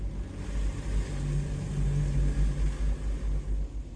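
Automatic car wash machinery working on the car, heard from inside the cabin: a low rumble with a steady hum that swells about a second in and eases near the end, under a hiss. It is a funny sound that seems a little scary.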